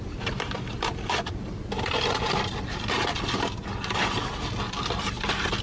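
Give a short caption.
Chewing a crispy chicken sandwich.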